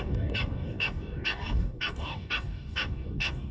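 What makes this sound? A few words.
animal call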